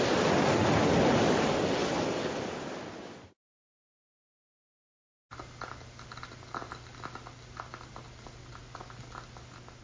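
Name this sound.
ocean waves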